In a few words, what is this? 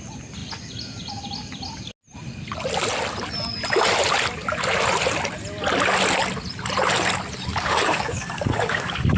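footsteps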